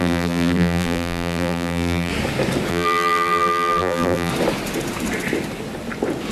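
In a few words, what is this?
pitch pipe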